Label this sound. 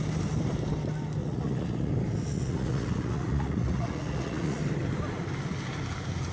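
race car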